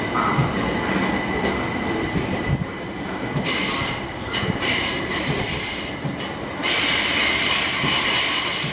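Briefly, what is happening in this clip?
Electric multiple-unit passenger train running through the station.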